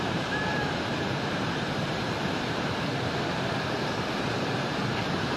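Swat River in flash flood: a steady rush of muddy floodwater carrying timber and debris.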